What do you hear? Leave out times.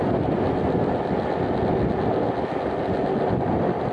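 Motorcycle riding at steady speed: the engine runs under a heavy, even rush of wind on the microphone.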